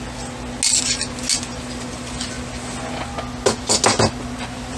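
Knitting-machine weights and yarn clips being taken off the hanging knitted fabric, clinking against each other: a sharp metallic clink about a second in, another shortly after, and a quick cluster of three near four seconds.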